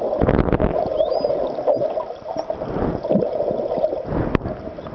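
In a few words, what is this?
dolphins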